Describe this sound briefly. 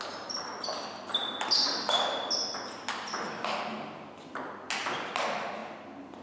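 Table tennis rally: the plastic ball clicking off the bats and bouncing on the table in a quick irregular series, many hits leaving a short high ping. Forehand topspin attacks off a bat faced with Palio AK47 Red rubber meet chopped returns.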